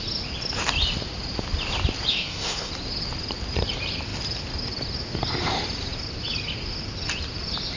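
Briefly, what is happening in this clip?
Footsteps rustling through low grass and weeds, over a steady high-pitched insect chorus.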